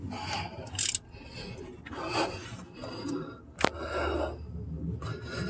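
Stretch-fit AC belt being worked by hand onto the AC compressor pulley: a series of short rasping, rubbing sounds as the belt slides over, with a sharp click just before three and a half seconds in.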